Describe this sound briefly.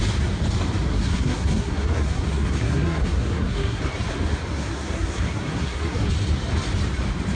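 Freight train cars rolling past: boxcars, tank cars and covered hoppers. A steady low rumble with irregular clicks of the wheels over the rail joints.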